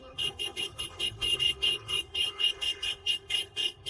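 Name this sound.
car horn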